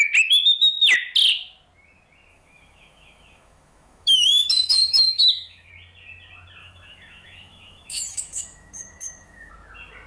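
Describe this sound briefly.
Orange-headed thrush singing: loud bursts of rich whistles and quick sliding notes, about six phrases separated by short pauses, with softer chattering in between.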